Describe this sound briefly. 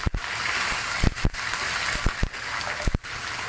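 Raw chicken wings sizzling in hot oil in a wok just after going in. A wooden spatula stirs them and knocks against the pan several times.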